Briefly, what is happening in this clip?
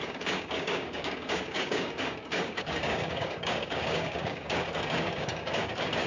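Motor-driven four-pestle stamp mill pounding red chili pepper: its steel pestles drop into the mortars one after another in a fast, uneven, repeating clatter of thuds and knocks.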